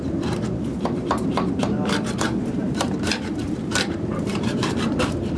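Hand scraper scraping flaking paint off an old wooden window frame in short, uneven strokes, about two a second.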